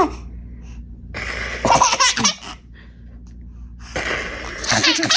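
Six-month-old baby laughing in two bouts, about a second in and again from about three and a half seconds in, each a breathy run of quick laughs.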